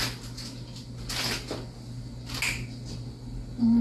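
Plastic produce bags crinkling and rustling as food is handled in an open refrigerator, in a few short bursts with a sharp click about two and a half seconds in. A woman hums briefly near the end.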